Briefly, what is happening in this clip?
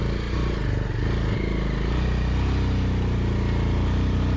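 Motorcycle engine running steadily as the bike rides along, under a steady rush of wind and road noise.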